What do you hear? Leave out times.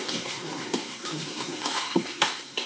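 A puppy scampering about on a hardwood floor: a scatter of quick claw taps and light knocks at an uneven pace as it plays.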